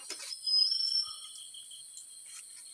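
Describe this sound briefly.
Forest ambience: insects chirring steadily at a high pitch.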